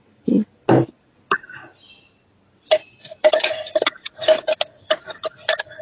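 Metal blender jug knocked repeatedly against the rim of a small wok to shake out the last of a thick blended sauce. A quick, uneven run of sharp ringing knocks starts about two and a half seconds in, after a couple of softer thumps.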